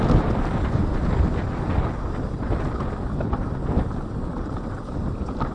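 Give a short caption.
Wind rushing over the action camera's microphone as a Cube Stereo full-suspension mountain bike descends a dry dirt singletrack, with the rumble of the tyres and scattered knocks and rattles of the bike over rough ground.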